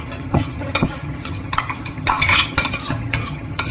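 Metal spoon clinking and scraping against a steel cooking pot and bowl as a thick paste is scraped into the masala, with two dull knocks about half a second and a second in, then lighter scattered clinks.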